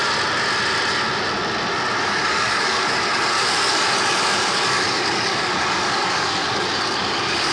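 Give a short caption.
AV-8B Harrier jump jet's Pegasus turbofan running loud and steady as the jet hovers: a dense jet roar with a layered high whine.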